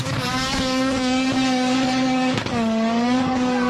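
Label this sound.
car engine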